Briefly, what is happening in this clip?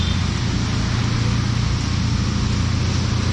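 Street traffic: vehicle engines running, with a steady low hum throughout.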